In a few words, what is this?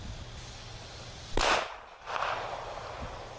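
pistol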